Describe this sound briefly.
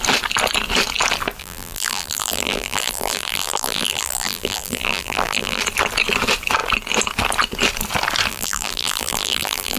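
Crunching and chewing of a breaded, deep-fried ball with a crisp coating, a dense, irregular crackle that goes on with only a couple of short pauses.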